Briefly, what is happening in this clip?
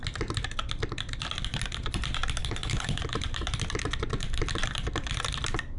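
Custom SINGA Jaguar tenkeyless mechanical keyboard with lubed vintage Cherry MX Black linear switches on an aluminium plate, GMK keycaps, no case liner.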